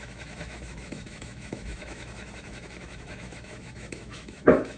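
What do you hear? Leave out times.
Badger shaving brush scrubbing shaving-soap lather into a full beard, a steady scratchy rubbing of bristles on whiskers and skin.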